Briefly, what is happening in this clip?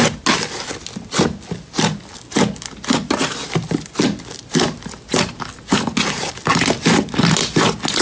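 Hands pressing and kneading thick slime, with dense crackling and popping.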